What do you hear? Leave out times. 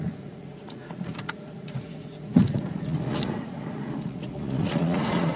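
2003 Honda's engine running steadily after a cold start, heard from inside the cabin.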